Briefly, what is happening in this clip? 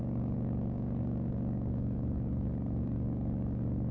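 Triumph Scrambler 1200 XC's 1200 cc parallel-twin engine and exhaust running at a steady cruise, heard from the rider's seat.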